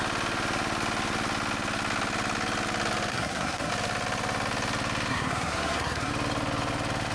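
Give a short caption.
Two-wheel hand tractor's single-cylinder diesel engine running steadily under load as it churns through a flooded rice paddy.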